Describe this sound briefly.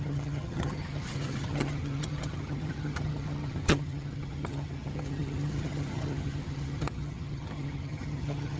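Plastic dashboard trim and the stereo panel being handled and pressed into place: scattered sharp clicks and knocks.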